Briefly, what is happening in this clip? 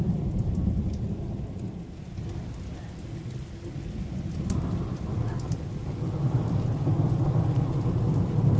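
Rolling thunder rumbling during a rainstorm.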